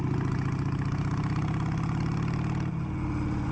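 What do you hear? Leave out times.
Harley-Davidson motorcycle's V-twin engine running under way on a dirt road, its pitch rising and falling a little as the throttle changes, with road and wind noise.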